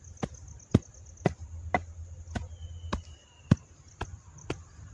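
Metal blade of a hand digging tool chopping into dry soil, sharp knocks at about two strikes a second, the loudest right at the start. Insects chirr steadily behind it.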